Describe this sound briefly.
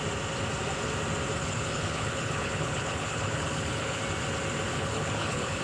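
A river ferry's engine running steadily underway, a continuous drone heard from inside the passenger deck, with passengers talking over it.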